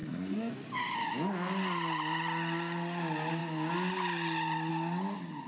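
Sportbike engine revved high and held while the rear tyre squeals, starting about half a second in, as the bike slides round in a tight drift circle; the revs dip briefly near the start and again near the end.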